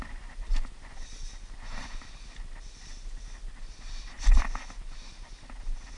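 Footsteps on a dirt and rock trail, with the walker's breathing close to the microphone and a sharp knock about four seconds in.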